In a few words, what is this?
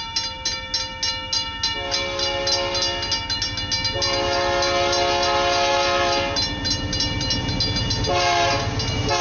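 crossing bell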